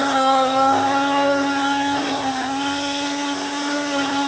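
Electric hand blender running steadily as it purées mushroom sauce in a pot, one even motor tone that dips slightly in pitch about halfway through.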